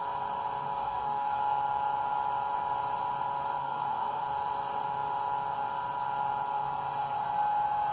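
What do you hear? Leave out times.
Vibratory stress relief equipment running during its vibration (aging) treatment of a welded part: a steady hum made of several steady tones.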